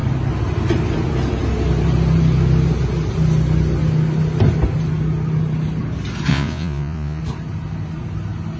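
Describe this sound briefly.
Street traffic.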